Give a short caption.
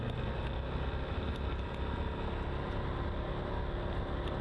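ATV engine running at low trail speed, its pitch rising and falling with the throttle, with scattered knocks and rattles from the machine jolting over the rough dirt trail.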